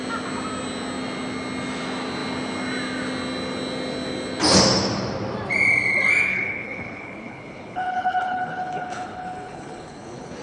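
Overhead gantry crane moving a suspended railcar body: a steady mechanical hum with a few held tones. About halfway through comes one loud knock with a ringing tail, followed by a high held tone and, about two seconds later, a lower one.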